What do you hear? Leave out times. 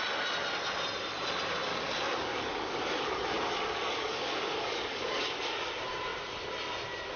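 Boeing 747-400 on final approach.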